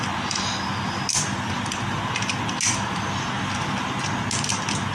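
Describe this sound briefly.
Plastic Lego bricks clicking and knocking as hands press pieces onto a small model: about half a dozen short, scattered clicks over a faint steady hum.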